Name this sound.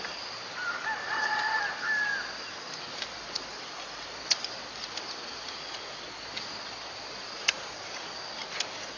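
rooster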